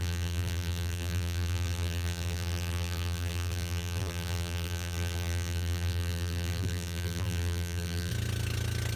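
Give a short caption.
Small outrigger pumpboat's engine running steadily and loudly.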